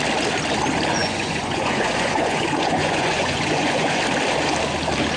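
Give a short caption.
Low, steady water ambience: an even rushing hiss scattered with faint small clicks and ticks.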